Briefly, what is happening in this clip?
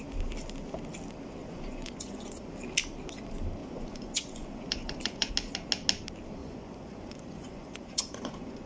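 A plastic spoon clicking and scraping against a plastic food tub as rice and chicken adobo are eaten, with soft chewing, over a steady low room hum.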